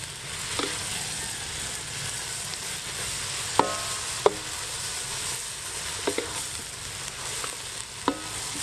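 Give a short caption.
Shelled mussels stir-frying in a hot wok, sizzling steadily as a wooden spatula tosses them.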